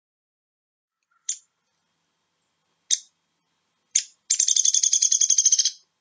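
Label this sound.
woodpecker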